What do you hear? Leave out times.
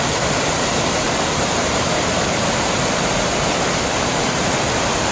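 Rain-swollen floodwater rushing steadily down a mountain torrent.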